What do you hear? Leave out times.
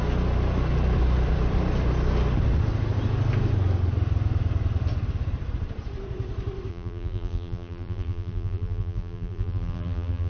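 Motor scooter running while being ridden along slowly, with a steady low rumble.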